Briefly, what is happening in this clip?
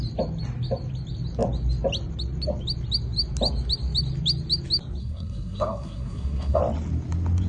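Newly hatched chicks peeping.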